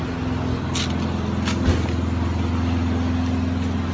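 Steady low engine hum, with a couple of faint clicks about one and two seconds in.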